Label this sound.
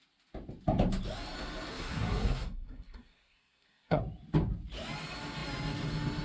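power drill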